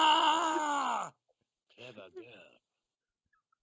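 A man imitating a dinosaur roar with his voice: one loud, drawn-out, wavering roar lasting just over a second that falls in pitch as it dies away, followed by a few soft voice sounds.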